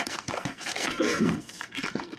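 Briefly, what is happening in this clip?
Plastic shrink wrap crinkling and tearing as sealed trading-card boxes are unwrapped by hand, in irregular crackles.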